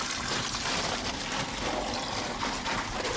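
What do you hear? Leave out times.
Water trickling and splashing steadily, with two short breaks.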